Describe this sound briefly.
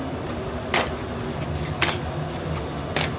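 Steady mechanical hum of kitchen equipment with scattered sharp clicks and knocks of utensils and food prep being handled.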